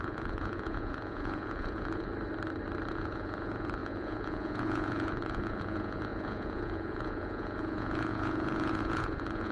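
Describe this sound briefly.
Motorcycle engine running while riding.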